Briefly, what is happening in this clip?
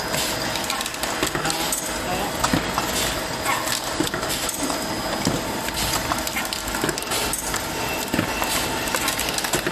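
Semi-automatic pre-fold lock crash-bottom folder-gluer machine running, its belts and rollers carrying corrugated carton blanks through with a steady mechanical hum and rapid clattering and clicking.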